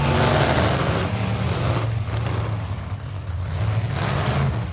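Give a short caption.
Several economy-class V8 demolition derby cars' engines running and revving up and down, overlapping one another. There are a few sharp bangs, likely from the cars hitting each other.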